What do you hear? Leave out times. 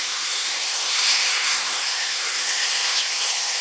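Hand pressure sprayer hissing as its lance nozzle sprays water into the froth on a bucket of ore slurry, breaking the froth down.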